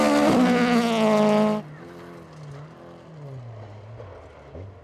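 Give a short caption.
Rally cars driven flat out on a gravel stage, one after another, including a Subaru Impreza and a Volvo saloon: each engine revs hard and climbs in pitch as the car accelerates past, with loose gravel hissing under the tyres. The passes are joined by several abrupt cuts.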